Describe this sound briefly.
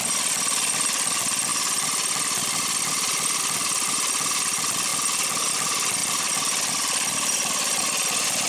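Two vintage Maytag two-stroke washing machine engines running together, a steady, rapid, rattly firing.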